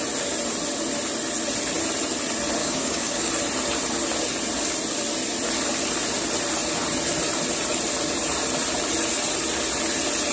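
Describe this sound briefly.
Water running steadily from a bathtub faucet into the tub.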